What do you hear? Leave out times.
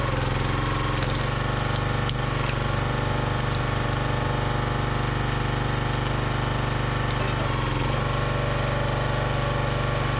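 Huskee 22-ton gas log splitter's small engine running steadily, its note shifting briefly a few times as the hydraulic ram is worked to split wood.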